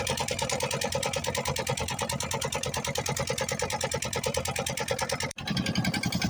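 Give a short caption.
Engine of a wooden river ferry boat running steadily with a rapid, even pulse.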